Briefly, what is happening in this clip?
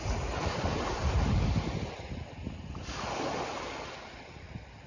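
Small sea waves breaking on the shore and washing back, rising and falling in slow swells.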